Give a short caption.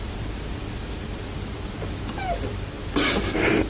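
A male Horsfield tortoise squeaking while mounting a female during mating.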